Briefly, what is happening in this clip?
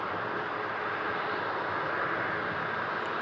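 Jet engines of a widebody twin-engine airliner running at idle thrust as it taxis: a steady rushing hum with faint, steady whining tones.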